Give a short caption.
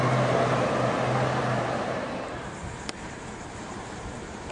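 Walt Disney World monorail trains running on the elevated concrete beam: a steady rush from the rubber tyres on the beam.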